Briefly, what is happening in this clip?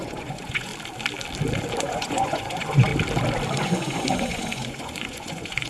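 Scuba diver breathing through a regulator underwater.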